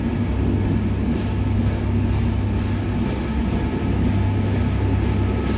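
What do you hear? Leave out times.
Diesel-hauled passenger train pulling out, Mk4 coaches rolling past with steady wheel-on-rail noise, and a Class 67 locomotive propelling at the rear.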